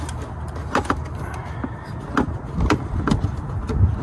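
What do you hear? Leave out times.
Scattered light clicks and knocks of plastic parts being handled as an engine air filter and its plastic air box are fitted back together.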